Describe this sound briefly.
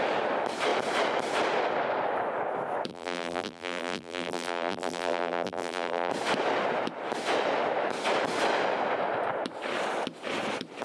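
Brothers Pyrotechnics 49-shot 500-gram fireworks cake firing, shot after shot in rapid, unbroken succession with sharp reports of launches and bursts overlapping. It starts suddenly and keeps up a dense, loud barrage.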